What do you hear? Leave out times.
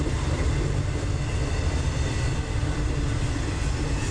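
Double-stack intermodal freight train rolling past at close range: steel wheels of the loaded well cars running on the rails in a steady, mostly low rumble with some clatter.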